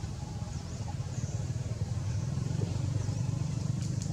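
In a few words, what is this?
vehicle engine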